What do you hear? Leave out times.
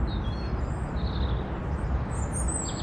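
Small songbirds chirping and singing, many short high-pitched calls and trills overlapping, over a steady low background rumble.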